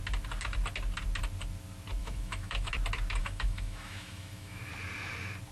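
Computer keyboard typing: a quick run of key clicks for about four seconds as a line of text is entered, then the typing stops.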